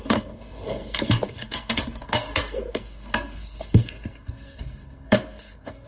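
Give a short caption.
Irregular sharp clicks and snaps from the snap-fit clips of an Apple USB SuperDrive's cover as it is pressed back onto the case and squeezed along its edges.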